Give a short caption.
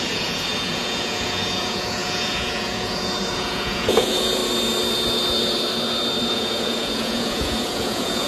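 Kogan SmarterHome LX16 robot vacuum cleaner running: a steady suction rush with a high, thin whine and a lower hum.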